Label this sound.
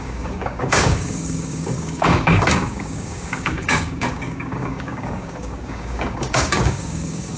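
printing press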